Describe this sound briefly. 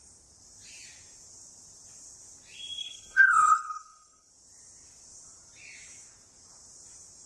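African grey parrot whistling.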